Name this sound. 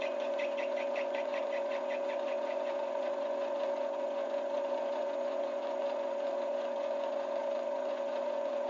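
metal lathe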